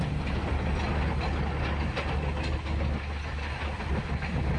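Doosan DX55 mini excavator's diesel engine running steadily under load as the machine pivots on its tracks, with repeated clanks and knocks from the undercarriage.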